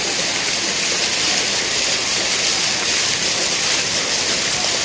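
Garden fountain running: a tall jet falling onto a brick basin and a row of short bubbling jets splashing into the pool below, a steady rush of water.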